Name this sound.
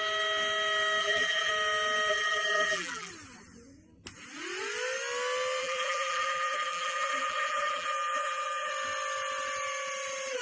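electric motor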